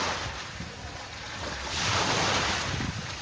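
Small lake waves washing onto the shore, two surges about two seconds apart, with wind rumbling on the microphone.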